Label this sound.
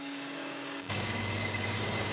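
wood lathe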